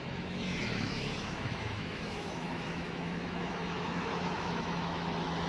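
Tour coach driving past with its diesel engine running steadily under road noise; no horn sounds.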